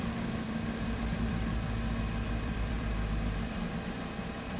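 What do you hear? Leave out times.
Volumetric concrete mixer lorry running while it mixes and discharges concrete down its chute: a steady machine drone with a fixed hum.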